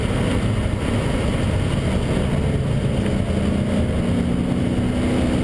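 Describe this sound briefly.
BMW 540's V8 engine heard from inside the cabin while lapping a race track, its pitch climbing under acceleration and dropping again several times, over steady road and tyre noise.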